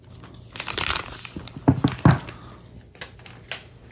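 Thin plastic shrink-wrap film crinkling and tearing as it is peeled off a phone box, with two sharp clicks about two seconds in, the second the loudest, then a few faint ticks.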